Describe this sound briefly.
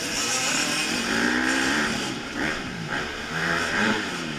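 Off-road racing engine on a dirt track, heard on board, revving up and falling away again and again as the machine accelerates out of corners and shifts or backs off, with wind and dirt noise over it.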